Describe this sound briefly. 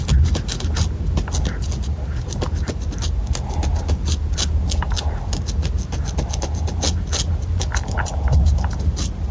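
A fine-tooth plastic comb scratching across the scalp between braids to loosen dandruff flakes.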